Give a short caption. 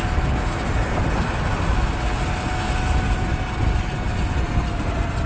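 Sur Ron electric dirt bike's motor whining steadily while riding, its pitch drifting slightly up and down with speed, over a constant low rumble.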